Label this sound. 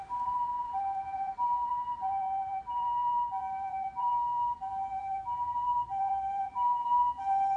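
ambulance siren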